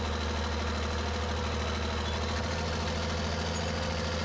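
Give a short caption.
Caterpillar 977K track loader's diesel engine running steadily as the machine drives.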